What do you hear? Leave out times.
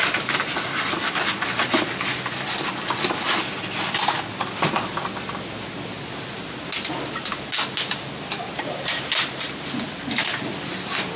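Light metal clicks and clinks of a small spirit-stove burner and its folding metal stand being handled and set down on a bench, scattered irregularly.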